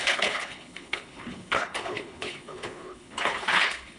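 Wire fry basket clattering against a disposable aluminium foil pan as fried fish fillets are tipped and shaken out of it: a few bursts of sharp metallic knocks and rattles, near the start, about two seconds in and again past three seconds.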